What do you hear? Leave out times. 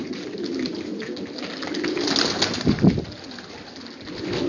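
Many domestic pigeons cooing together in an unbroken, overlapping murmur.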